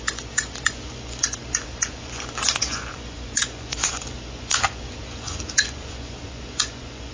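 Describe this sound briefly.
Toothpick-tipped gloved fingers tapping on a small shot glass with a handle.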